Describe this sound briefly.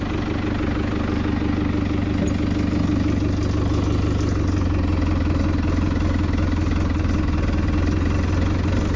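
New Holland TL90 tractor's diesel engine running steadily as the tractor drives.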